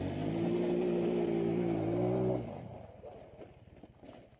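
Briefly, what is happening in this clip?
Quad (ATV) engines in two cut-together clips.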